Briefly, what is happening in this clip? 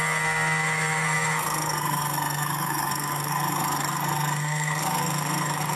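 Jensen Micro-Dial key code machine's motor running with a steady hum.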